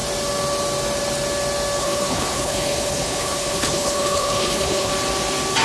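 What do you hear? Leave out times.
Steady drone of power-plant machinery with a constant two-note hum, broken by a few brief knocks.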